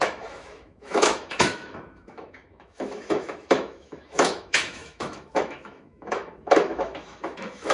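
Hockey stick blade clacking against pucks on a plastic shooting tile in quick repeated snap and wrist shots. About a dozen sharp knocks ring in a small room, often two close together as the blade slaps the tile and the puck strikes its target.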